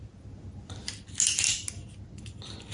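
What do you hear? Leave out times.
Small plastic toy car worked by hand.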